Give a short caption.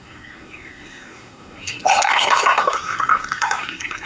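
Lemonade being poured into three glasses over ice cubes, one glass after another.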